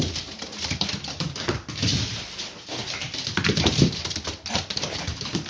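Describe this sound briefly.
Small long-haired dog running laps on a wooden floor: a rapid, uneven clatter of claws and paws, with short whimpers now and then.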